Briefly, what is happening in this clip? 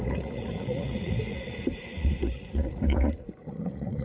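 Underwater noise picked up by a diving camera: a steady low rumble of water.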